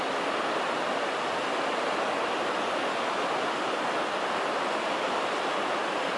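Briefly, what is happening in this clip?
Mountain river rushing over boulders in white-water rapids: a loud, steady rush of water.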